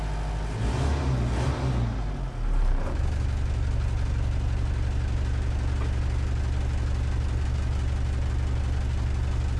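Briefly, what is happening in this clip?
Cold start of a Mercedes-Benz 608D's four-cylinder diesel engine.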